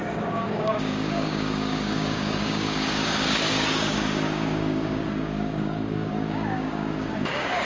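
A motor vehicle engine running steadily from about a second in, under background voices. A passing vehicle swells up and fades away around the middle. The engine sound cuts off suddenly near the end.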